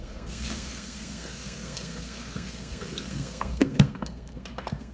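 Water running steadily, as from a tap, for about three seconds and then shut off. A click comes just before it, and a few sharp knocks and clicks follow.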